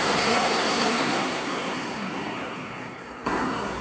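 Monsieur Cuisine Connect food processor's motor running on turbo, the blade spinning at top speed with a rushing noise and a high whine. The whine then falls as the motor winds down, with a short fresh surge about three seconds in. This is the turbo pulse that flings leftover minced meat from under the blade onto the bowl wall.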